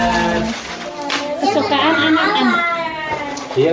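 Children's voices talking in a small room, with one sharp tap a little over a second in.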